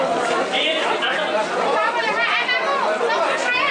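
Several voices talking over one another: a group chatting.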